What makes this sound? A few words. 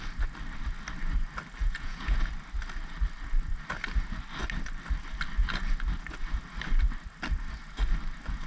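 walking sticks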